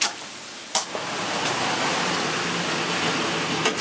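Two short knocks, then about a second in a steady rushing noise with a low hum sets in: a parked SUV running at idle.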